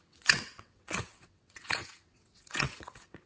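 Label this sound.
slime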